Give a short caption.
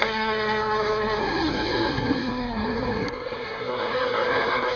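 Several racing motorcycles at high revs along the track, their engine notes overlapping and rising and falling through gear changes.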